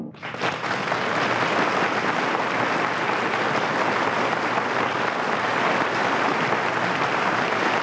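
Studio audience applauding steadily, rising in about half a second just as a closing orchestral chord cuts off.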